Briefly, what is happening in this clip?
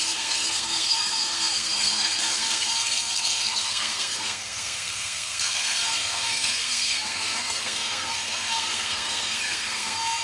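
Steel being ground with a hand-held grinder.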